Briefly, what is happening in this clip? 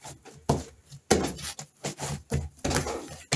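Slightly sticky pulque bread dough being kneaded by hand on a work surface: irregular soft thumps and slaps.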